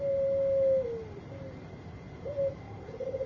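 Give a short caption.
Bangkok-line zebra dove (perkutut) cooing.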